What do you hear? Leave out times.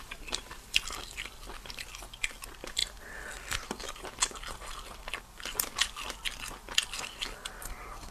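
Cooked crayfish shells cracking and crunching as they are pulled apart by hand, with biting and chewing close to the microphone. Sharp cracks come in irregular clusters throughout.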